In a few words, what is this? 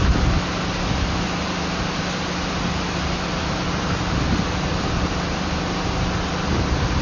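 vehicle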